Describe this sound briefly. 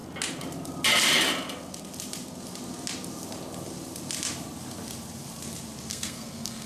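Lump charcoal fire catching in a kettle grill after being lit with lighter fluid, crackling and popping irregularly, the pops growing denser as it burns.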